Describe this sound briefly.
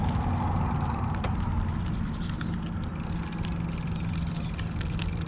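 Bicycle rolling along a paved path.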